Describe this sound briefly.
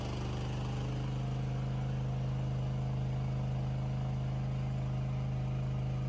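A motor or engine running steadily with an even, low hum.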